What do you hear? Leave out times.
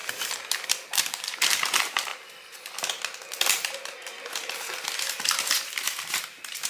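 Paper wrapping crinkling and rustling as a toddler unwraps a present.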